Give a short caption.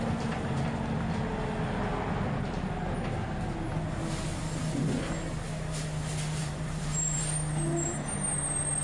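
Scania L113CRL bus's rear-mounted 11-litre six-cylinder diesel running while the bus is under way, heard from inside the passenger saloon.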